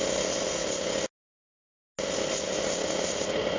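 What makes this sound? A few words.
spray gun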